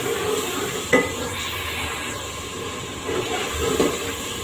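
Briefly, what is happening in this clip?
Chicken and tomato masala sizzling in a steel pot while a metal ladle stirs and scrapes through it, frying after ginger paste has been added. A couple of sharp clinks of the ladle against the pot.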